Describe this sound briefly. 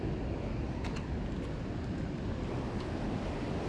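Ocean surf breaking and washing against a rocky shore, with wind buffeting the microphone. The sound shifts abruptly a few times.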